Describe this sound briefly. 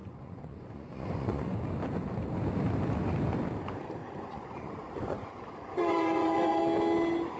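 Diesel locomotive air horn sounding two long blasts.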